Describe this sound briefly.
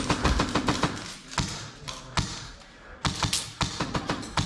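Airsoft guns firing in rapid strings of sharp cracks, with BBs smacking off walls and barriers.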